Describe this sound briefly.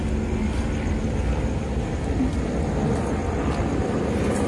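Steady low rumble of road traffic on a city street.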